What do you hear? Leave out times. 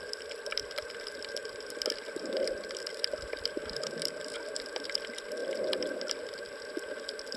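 Underwater reef ambience picked up by a snorkeler's camera: a steady muffled water hiss with a faint steady hum, scattered through with sharp clicks and crackles.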